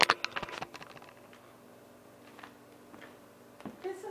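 A quick run of sharp clicks and knocks in the first second, then a faint steady hum with a few small clicks.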